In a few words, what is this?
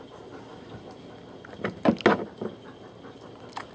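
puppy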